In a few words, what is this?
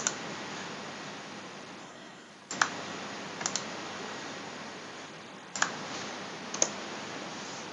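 computer mouse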